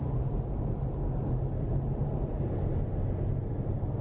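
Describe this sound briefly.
Steady road and engine noise heard inside a moving car's cabin at motorway speed: a loud, even low drone of tyres and engine.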